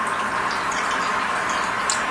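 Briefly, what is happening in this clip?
Aquarium water trickling and bubbling steadily, with scattered small drips and pops.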